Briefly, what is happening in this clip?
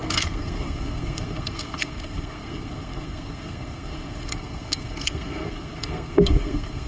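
Metal clicks and knocks of a camouflage pump-style shotgun being handled and loaded with shells.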